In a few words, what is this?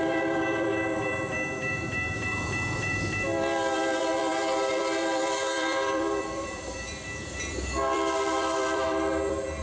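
train horn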